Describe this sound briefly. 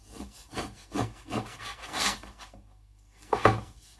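Chef's knife sawing through stale, crustless bread and knocking on the cutting board.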